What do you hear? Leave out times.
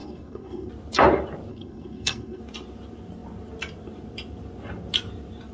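Chopsticks clicking against a ceramic bowl: a few sharp separate clicks.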